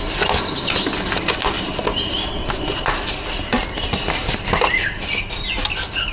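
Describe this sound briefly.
Thin origami paper being folded and creased by hand, crinkling and crackling in many short sharp snaps, with birds chirping in the background in several short spells.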